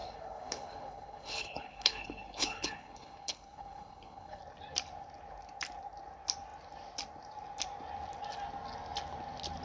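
A person eating stir-fried instant noodles with chopsticks, close to the microphone: slurping and chewing, with sharp wet mouth clicks at irregular intervals.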